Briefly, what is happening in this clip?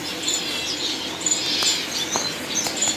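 Many small caged finches chirping and twittering at once, short high calls overlapping throughout.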